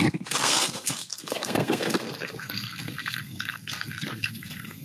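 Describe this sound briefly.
Alaskan Malamute eating dry kibble from a collapsible bowl: irregular crunching and chewing.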